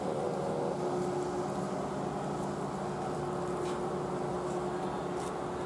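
Steady machinery drone of a docked ferry's engines running, a constant low hum with a held tone over it.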